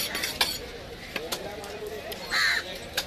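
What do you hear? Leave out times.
Knife blade tapping and clicking against a large cobia on a wooden chopping block.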